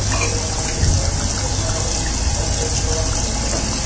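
A puri frying in a steel kadai of oil, giving a soft, steady sizzle over a low hum. The oil is not yet fully hot, so the puri lies on the bottom and bubbles only gently.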